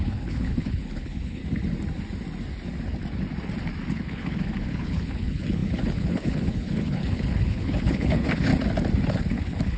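Wind buffeting the microphone of a mountain bike rider in motion, a steady low rumble, with the crackle of tyres rolling over loose dirt and gravel that gets busier near the end.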